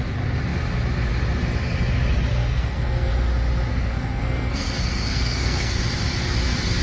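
Loram rail grinder train passing close by, with a steady heavy rumble from its engines and wheels. About four seconds in, a harsh high hiss suddenly joins as the cars with grinding stones on the rail come past, throwing sparks.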